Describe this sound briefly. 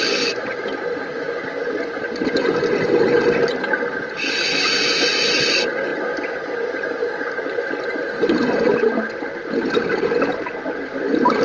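Scuba regulator breathing heard underwater from inside a camera housing.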